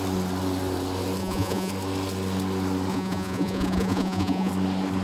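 Ego 56V battery-powered self-propelled lawnmower running as it cuts through long grass, its motor and blade giving a steady hum that holds its pitch.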